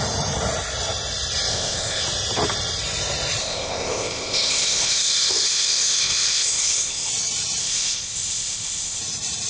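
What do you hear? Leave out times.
Acetylene brazing torch with a rosebud tip hissing as it heats a copper refrigerant line. There is a steady hiss throughout, with several loud stretches that start and stop abruptly.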